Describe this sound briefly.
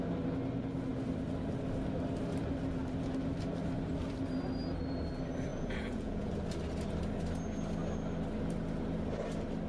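Volvo B9TL double-decker bus heard from inside, on the move: its diesel engine and drivetrain hum steadily, with a slight cooling-fan whine.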